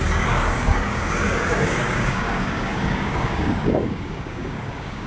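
City street ambience: a steady low rumble under a wash of noise, easing off a little about four seconds in.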